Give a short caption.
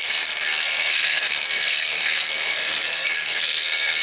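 RC model wood chipper running with a steady high whine and a dense mechanical rattle while branches are fed in.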